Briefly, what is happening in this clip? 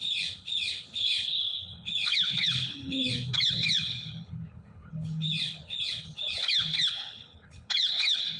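Indian ringneck parakeet calling and chattering.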